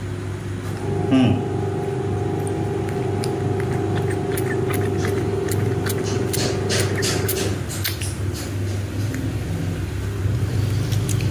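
Baby monkey sucking milk from a bottle nipple: a run of small wet clicks and smacks over several seconds, over a steady low hum.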